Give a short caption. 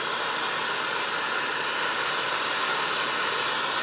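Gas torch flame hissing steadily as it heats a pure gold tube bangle on a soldering block.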